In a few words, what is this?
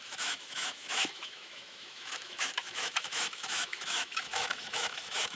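water; chopping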